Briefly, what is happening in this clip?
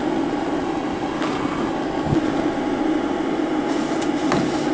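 Chinese 5 kW diesel air parking heater starting back up: its blower fan hums and grows steadily louder.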